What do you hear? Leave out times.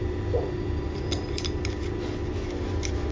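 Lobster 300 mm adjustable wrench being handled, its movable jaw slid and its worm screw turned.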